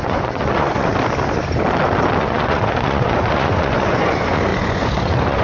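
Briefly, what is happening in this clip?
Traffic of a passing convoy: cars, decorated trucks, a bus and motorcycles driving by close, their engines and tyres making a dense, steady noise.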